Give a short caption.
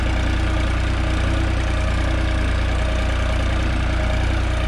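New Holland 3630 TX Plus tractor's three-cylinder diesel engine running steadily under load as it pulls an 18-disc harrow through tilled soil.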